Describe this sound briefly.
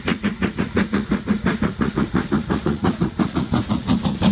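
Caprotti-valve-gear BR Standard Class 5 steam locomotive working hard, with a loud, crisp exhaust bark.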